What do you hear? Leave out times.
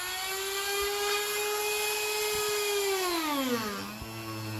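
Electric die grinder whining at speed while its homemade eye-cutting burr, a hollowed burr with small teeth cut around its rim, carves into wood.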